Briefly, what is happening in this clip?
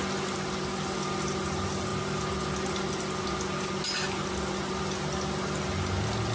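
Manual lathe turning a steel ring.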